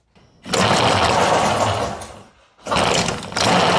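Rubber snowmobile-style track on an electric snow scooter, driven by the rear hub motor and spinning freely with no load. It starts about a second in and dies away, then starts again just before three seconds in and runs loud and steady near the end.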